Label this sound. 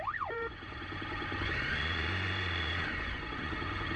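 police siren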